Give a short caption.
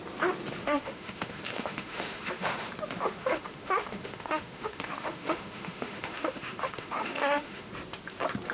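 A litter of one-week-old poodle puppies nursing, with frequent short squeaks and whimpers over small clicks of suckling.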